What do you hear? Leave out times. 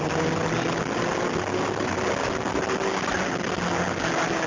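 Sport motorcycle engine running at high revs, heard from the bike itself under a heavy rush of wind.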